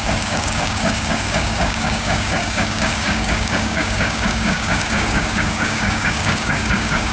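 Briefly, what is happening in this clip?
Bavarian S 3/6 four-cylinder compound steam locomotive working a train, its exhaust beats in a quick, even rhythm growing steadily louder as it approaches.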